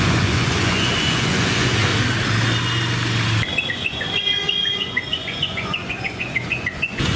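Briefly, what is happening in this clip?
Vehicles driving through a flooded street.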